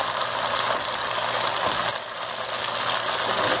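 Chicken pieces and freshly added diced onion sizzling in a hot pan, with a spatula stirring and scraping through them.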